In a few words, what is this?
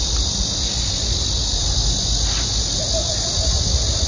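insects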